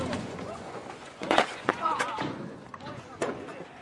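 BMX bike riding a skatepark quarter pipe: tyres rolling on the ramp with a few sharp clattering knocks, at the start, about one and a half seconds in and near the end, as the wheels hit and land.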